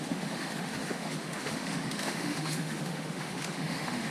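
Water lapping and splashing around paddleboards and an anchored sailboat's hull, with many small scattered splashes and light wind.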